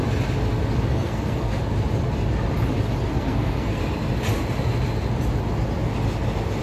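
Freight train of open goods wagons rolling past, a steady low rumble of wheels on the rails with a few faint clicks.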